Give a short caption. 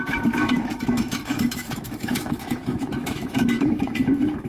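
Gravel crunching and a bare steel car frame rattling as it is pushed by hand on its wheels, a dense run of small clicks and scrapes.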